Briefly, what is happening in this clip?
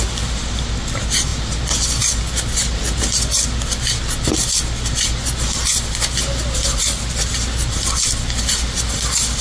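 Hand knitting with wooden circular needles: soft, irregular clicks of the needle tips and the rustle of yarn sliding over them as stitches are worked, over a faint steady low hum.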